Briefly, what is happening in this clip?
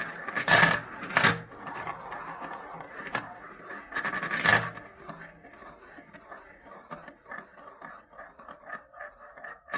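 Marbles rolling and circling in clear plastic marble-run funnels, a steady rolling rattle with frequent clicks as they knock together and drop into the tubes.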